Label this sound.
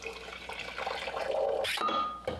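French press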